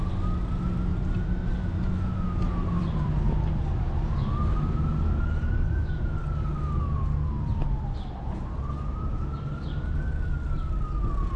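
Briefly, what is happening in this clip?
Emergency vehicle siren in a slow wail.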